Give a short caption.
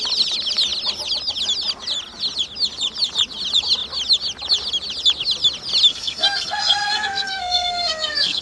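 A crowd of baby chicks peeping nonstop, a dense chorus of short, high, falling chirps.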